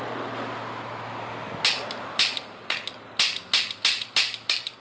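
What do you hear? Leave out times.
A toy cap pistol being fired as fast as the trigger can be pulled.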